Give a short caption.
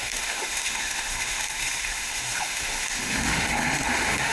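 Scuba diver breathing through a regulator underwater.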